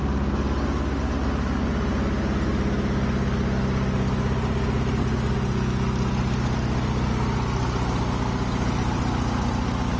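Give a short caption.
Ford GAA 18-litre V8 of an M7B1 Priest self-propelled howitzer running at low speed as the tracked vehicle drives slowly past, a steady low engine note.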